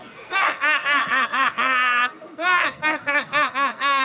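A girl laughing hard in quick, repeated high-pitched bursts: one long fit from about half a second in, a brief break a little after two seconds, then a second fit.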